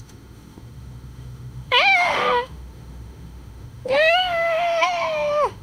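A cat meowing twice: a short meow about two seconds in that falls in pitch, then a longer, drawn-out meow about four seconds in that holds and drops away at the end.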